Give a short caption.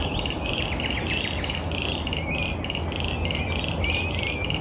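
A chorus of frogs by a pond, calling in a rapid, steady pulsing trill, with birds chirping over it now and then.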